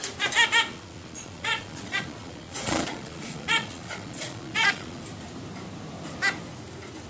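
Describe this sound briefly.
Zebra finches calling.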